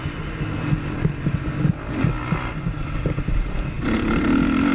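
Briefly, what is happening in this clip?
Sport quad (ATV) engine at racing pace, revving up and dropping back again and again with gear changes and throttle lifts, with wind rush and the knocks of the quad over the rough dirt track.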